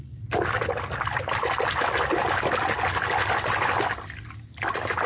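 Water sloshing and splashing in a plastic tub as a hand swishes a toy figure through soapy water. It starts about half a second in, pauses briefly after about four seconds, then resumes.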